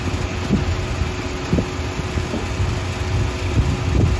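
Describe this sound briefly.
Steady engine drone of a lake freighter passing close by: a constant hum with a few fixed tones. Wind buffets the microphone in low rumbling gusts.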